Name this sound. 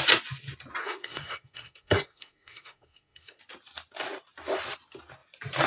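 plastic pouch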